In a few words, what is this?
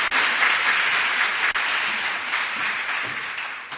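applause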